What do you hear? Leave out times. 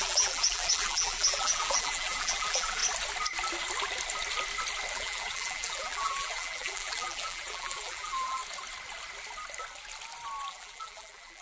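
A stream trickling steadily.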